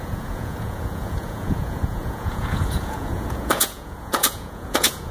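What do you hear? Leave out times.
Pneumatic roofing nailer firing nails through asphalt shingles.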